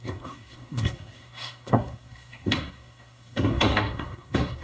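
A person climbing out of a pickup truck bed: a handful of knocks and scuffs of boots and body against the bed about a second apart, with a longer scuffing stretch near four seconds in.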